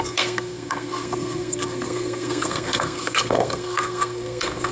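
Scattered small clicks, taps and rubbing as hands handle the motor wires and feed them along the plastic chassis of an RC truck, with a faint steady hum underneath.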